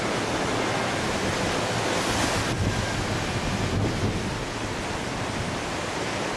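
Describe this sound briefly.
Sea surf breaking on a rocky shore, a steady, loud rush, mixed with wind on the microphone.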